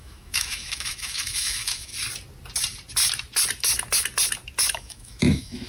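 Hand-pumped spray bottle misting rubbing alcohol onto paper in a rapid series of short hisses, mixed with paper being shifted about. A single sharp thump about five seconds in.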